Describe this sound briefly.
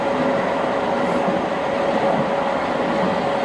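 Interior running sound of a JR 701 series 5500 electric multiple unit at speed between stations: a steady whine from the drive runs under the rumble and clack of the wheels on the rails.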